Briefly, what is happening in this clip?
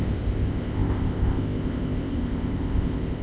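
Light-rail train running, heard from inside the car: a steady low rumble.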